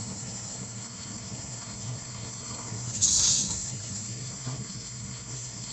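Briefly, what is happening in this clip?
Steady high-pitched insect chorus of cicadas or crickets.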